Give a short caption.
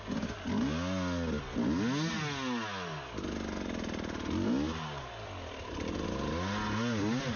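Enduro dirt bike engine revving up and down in repeated short throttle bursts while the bike is ridden slowly through a rough creek gully.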